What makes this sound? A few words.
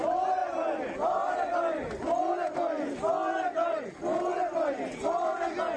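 crowd chanting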